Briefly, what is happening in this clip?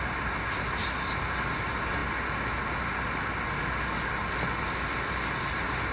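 Chip-carving knife slicing into wood.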